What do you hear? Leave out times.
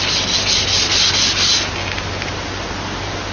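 Paper tissue rubbed briskly over a walnut knife handle, buffing in a beeswax and oil care cream.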